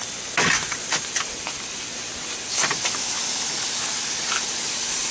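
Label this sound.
garden hose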